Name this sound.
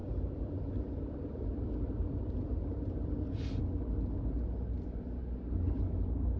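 van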